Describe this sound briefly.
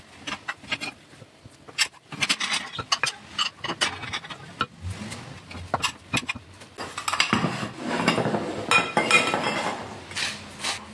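A wooden spoon stirring and knocking against a glass mixing bowl of thick yogurt mixture.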